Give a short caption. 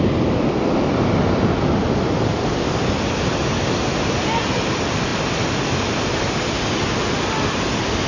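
Waterfall on Fossil Creek.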